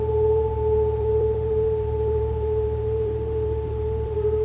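Gong ringing on with a sustained, steady tone. Two pitches are held together and slowly fade, over a low hum.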